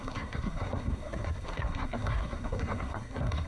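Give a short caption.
Water splashing and lapping against a kayak's hull, an uneven run of small splashes over a low rumble.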